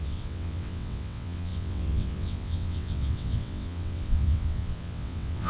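Wind noise on the microphone, with a small bird's quick run of high chirps about two to three seconds in.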